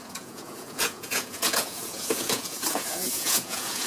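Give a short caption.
Cardboard shipping box being unpacked: a box cutter slitting packing tape, flaps folding open, and cardboard scraping and rubbing as the inner box is handled.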